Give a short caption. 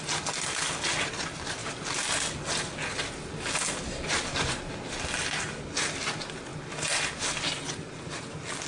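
Clear slime filled with polystyrene foam beads being squeezed and stretched by hand.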